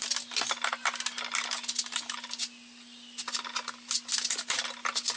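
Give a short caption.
Dense, irregular metallic clicks and scrapes as a hand tool works the metal strap and nails on an old wooden tool chest.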